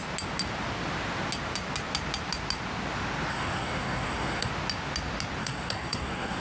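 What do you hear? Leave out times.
Tent pegs being hammered into the ground.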